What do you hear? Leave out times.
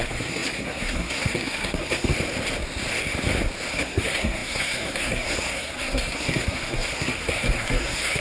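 Skis shuffling and crunching through snow with ski poles planting, an uneven run of soft steps and thumps, over a steady wind rumble on the microphone.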